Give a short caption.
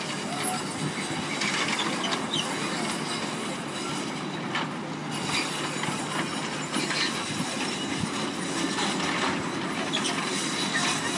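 Steady mechanical rumble with irregular clanks and clicks, from the harbour construction works' crane barges and work boat.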